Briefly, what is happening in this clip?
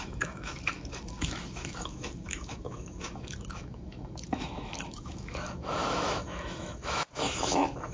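Close-miked eating: chewing and biting with crunchy bites and many small sharp mouth clicks, with a few louder bites along the way.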